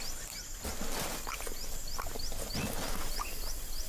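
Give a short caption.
Soft scrapes and taps of a monitor lizard's claws and snout in sandy soil as it noses a crocodile egg.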